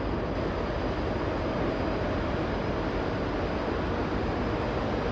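Pusher tug's diesel engines droning steadily as the tug and barge pass, over a steady rushing noise.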